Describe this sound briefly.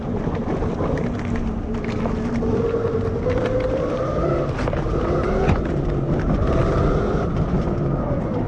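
Electric enduro motorcycle's 12 kW MG160A motor and Fardriver controller whining, the pitch drifting up and down with the throttle. Under it, the bike's tyres and chassis rattle over rough dirt, with a few sharp knocks.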